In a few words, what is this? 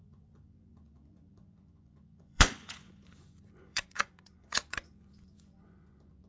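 rifle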